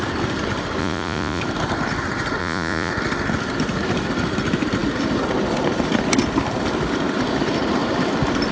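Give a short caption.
Ride-on live steam miniature locomotive running along the track: a steady rattle of wheels on rail mixed with steam noise from the engine.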